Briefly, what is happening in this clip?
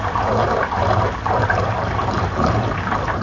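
Water gurgling and splashing in an aquarium overflow box as the Bean Animal siphon drain primes, air still being pushed out of the pipe.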